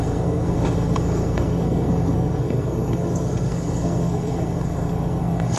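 Chrysler Ypsilon's 1.2-litre four-cylinder petrol engine idling steadily, heard from inside the cabin as a low hum, with a few light clicks and one sharper click just before the end.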